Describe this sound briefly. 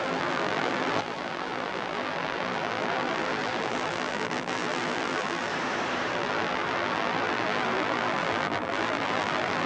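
Steady rushing noise inside a car's cabin.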